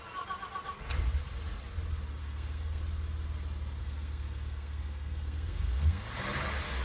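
BMW M20B20 inline-six engine started after a cylinder head repair: a click, about a second of starter cranking, then it catches and settles into a steady idle. Near the end a brief rise is followed by a broad hissing rush over the engine.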